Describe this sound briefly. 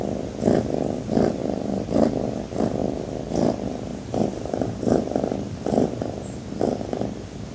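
Kitten purring faintly and steadily while being stroked, the purr swelling and fading in rhythm with its breathing.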